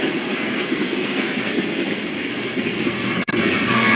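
Freight cars rolling past on the rails: a steady rumble and rattle of steel wheels on track. A brief drop about three and a half seconds in, after which a thin high ringing tone joins the rumble.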